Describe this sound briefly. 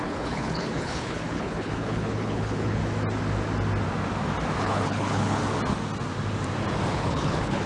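Road traffic noise: cars and heavier vehicles running past, with a steady low engine hum underneath.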